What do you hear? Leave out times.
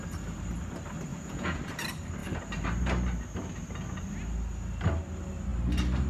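Diesel engines of heavy dump trucks running and manoeuvring, a steady low rumble, as a tipper truck backs up close by. Several sharp clanks and rattles sound over the rumble.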